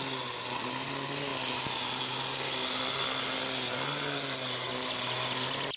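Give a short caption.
AL-KO GT 2025 cordless string trimmer running steadily, its battery-powered electric motor humming under a hiss from the spinning line cutting grass and dandelions.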